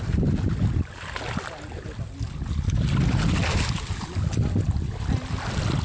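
Wind buffeting the microphone, with water sloshing and splashing as someone wades through shallow muddy floodwater. The splashing is strongest about half a second in and again around three to four seconds in.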